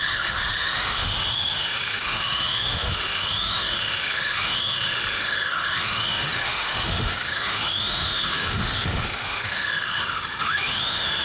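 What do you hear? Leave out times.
Onboard sound of a Redcat Cyclone XB10 electric RC buggy racing on a carpet track: the motor and gears whine, rising and falling in pitch over and over with the throttle, over steady tyre and chassis rattle.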